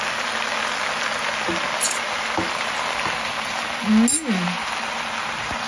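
Pancit canton noodles sizzling steadily in a hot nonstick pan, with a couple of light taps of a wooden spoon. About three and a half seconds in, a short hum of voice that rises and falls.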